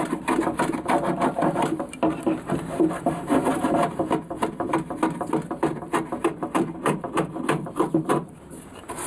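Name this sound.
hand plane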